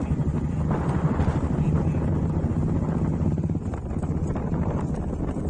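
Motorcycle engine running as the bike rides along a dirt track, a steady low hum with rough rumble that eases a little about three and a half seconds in.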